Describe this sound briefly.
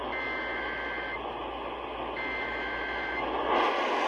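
Portable AM radio tuned to 840 AM receiving an Emergency Alert System weekly test.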